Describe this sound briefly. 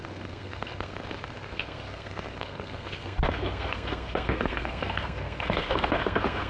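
Old film soundtrack hiss.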